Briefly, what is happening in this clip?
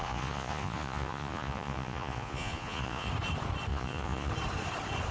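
Wind rushing over the microphone of a moving motorcycle, over the steady drone of its engine and tyres on the road.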